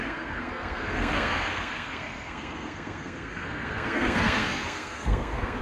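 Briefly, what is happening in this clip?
Road traffic passing on a busy main road: vehicles going by one after another, each a swell of tyre and engine noise that rises and fades.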